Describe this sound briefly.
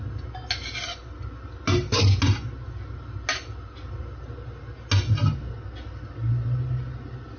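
Steel spatula scooping food out of a steel kadhai into a small steel bowl.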